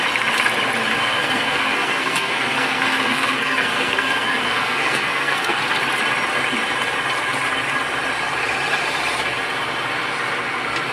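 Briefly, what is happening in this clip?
Motorized wet rice grinder running steadily while soaked glutinous rice is fed into its hopper and ground into galapong, a wet rice-flour slurry.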